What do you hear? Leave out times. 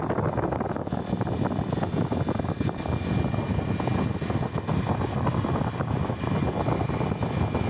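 Strong wind buffeting the phone's microphone high up on a crane: a loud, rough, steady rumble.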